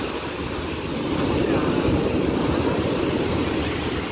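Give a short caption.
Surf breaking and washing up a sandy shore, the rush of the waves swelling and easing in three surges.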